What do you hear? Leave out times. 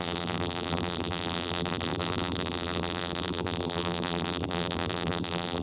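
Helicopter in flight heard from inside the cabin: the engine and rotors make a loud, steady drone with a strong low hum that holds level.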